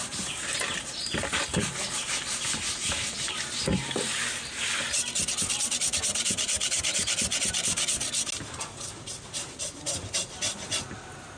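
Salt being rubbed and scraped over the skin of a large river fish in a metal basin to clean it. In the middle comes a run of quick, even scraping strokes, about five or six a second, from a knife blade drawn over the skin, with a couple of sharp knocks against the basin.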